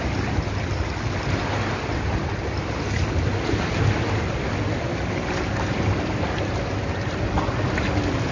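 Small waves lapping at the water's edge, with steady wind buffeting the microphone.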